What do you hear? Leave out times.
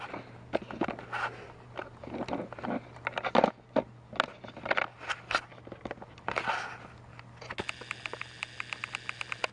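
Irregular plastic clicks, knocks and scrapes from toy trains and track being handled, over a low steady hum.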